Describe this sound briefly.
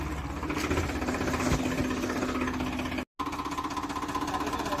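Farm tractor diesel engines running steadily.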